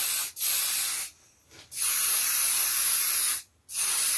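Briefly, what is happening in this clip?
Aerosol spray-paint can spraying a lamp shade in about six separate bursts of hiss, with short silent gaps between them.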